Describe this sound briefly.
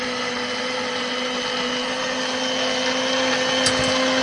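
Electric blender running in two bursts.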